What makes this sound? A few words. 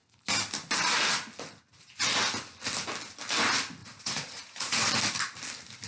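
packing tape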